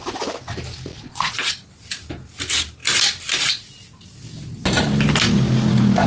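A kitchen knife cuts through a green bell pepper in a run of crisp cuts. About five seconds in, a steady low hum starts, with a few light knife clicks as a button mushroom is sliced.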